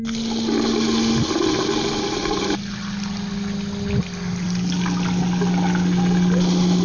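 Water running from a bathroom sink faucet, turned on just after the start and pouring steadily into the basin. Under it is a low, steady humming tone that drops in pitch in sudden steps a few times.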